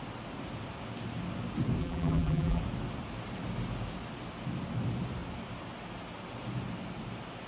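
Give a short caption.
Steady rain with a long roll of thunder.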